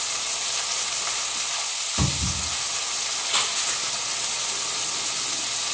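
Steady hiss, with a dull low thump about one and a half seconds in and a faint click about a second later.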